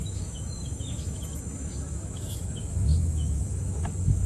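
Outdoor beach ambience: a steady high-pitched insect drone with short bird chirps over it, and low rumbles that swell and fade about three seconds in. A few sharp clicks near the end.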